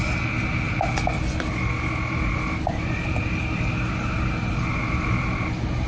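A faint, steady high-pitched trilling in the background that stops and starts a few times, with a few light taps of a wooden stirring stick against a plastic measuring cup about one and two and a half seconds in.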